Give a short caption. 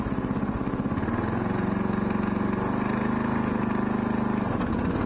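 Murray riding lawn mower's engine running loud and steady while cutting grass.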